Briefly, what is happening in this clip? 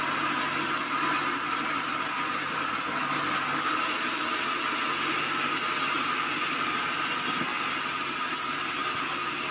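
Vertical band saw running steadily while wood slabs are fed through it and ripped into boards: a continuous machine noise, most of it high-pitched.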